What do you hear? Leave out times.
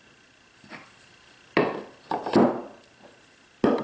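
Sharpening water stones set one after another into the plywood slots of a wooden box: stone knocking and sliding against wood, six knocks coming roughly in pairs.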